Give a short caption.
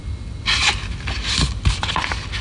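Pages of a picture book being handled and turned: a few brief paper rustles.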